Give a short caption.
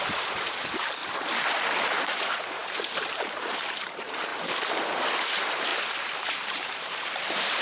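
Surf washing onto a beach.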